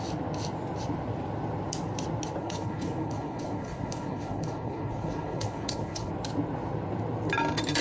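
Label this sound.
vegetable peeler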